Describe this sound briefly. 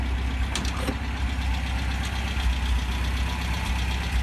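1978 MGB's 1.8-litre B-series four-cylinder engine idling steadily at about 1000 rpm.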